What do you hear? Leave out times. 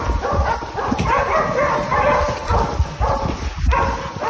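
Hunting dogs barking repeatedly in short calls, with footsteps and low thumps on a dirt trail under them.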